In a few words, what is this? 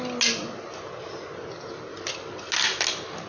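plastic toy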